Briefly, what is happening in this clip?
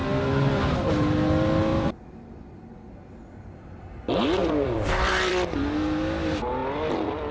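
Ferrari 599 GTB Fiorano's naturally aspirated 6.0-litre V12 accelerating, its pitch rising steadily.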